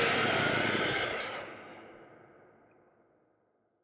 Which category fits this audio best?
Sound effects > Animals